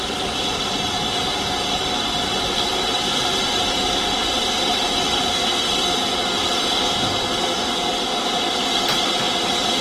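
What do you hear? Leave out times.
BR Standard steam locomotive approaching at low speed, a steady hiss of steam over its running noise, growing gradually louder as it nears.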